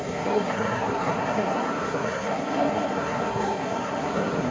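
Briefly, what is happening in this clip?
Doosan VCF-850LRS II 5-axis machining center running with a steady hum.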